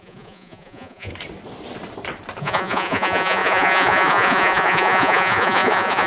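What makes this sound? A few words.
applause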